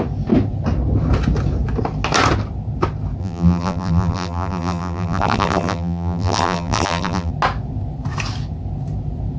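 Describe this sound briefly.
Small hand tools being rummaged through and handled on a workbench while a set of picks is found: irregular clicks and light knocks.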